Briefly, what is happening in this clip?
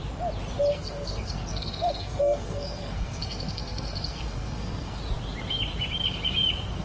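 Songbirds chirping and trilling.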